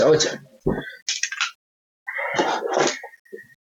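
A short spoken 'okay' and a quiet mumble, with a soft knock and a few light clicks from handling paintball marker parts.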